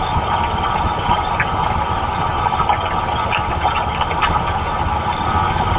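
Steady rain on an outdoor wildlife camera, a constant hiss over a low rumble, with a few sharp ticks of drops striking the camera housing, the loudest about halfway through.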